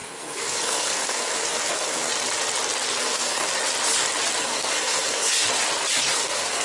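Pork, onion and tomato stew simmering in an uncovered cast-iron kazan: a steady bubbling hiss that sets in once the lid comes off, with a couple of louder pops later on.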